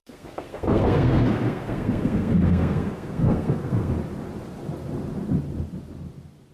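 Thunder rumbling, with a sharp crack about half a second in and a second surge a few seconds later, rolling off and fading out near the end.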